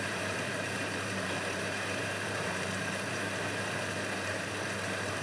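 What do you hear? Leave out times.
Eudora Supernova 1002 front-loading washing machine tumbling a wet load of laundry in its wash cycle: the motor and turning drum run steadily with a low hum.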